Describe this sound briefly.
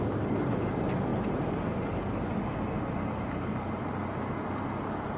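A road vehicle passing by.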